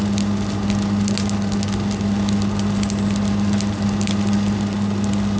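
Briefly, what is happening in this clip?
Campfire of dry sticks and brush burning, crackling with sharp, irregular pops and snaps over a steady low hum.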